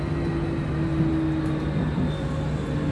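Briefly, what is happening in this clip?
Metro train heard from inside the car, slowing as it pulls into a station: the traction motors' whine falls steadily in pitch over a constant low hum and the rumble of the wheels on the track.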